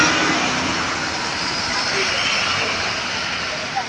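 Fire engine and fire-service van engines running as they drive past, heard as steady engine and road noise that eases slightly after the first half second.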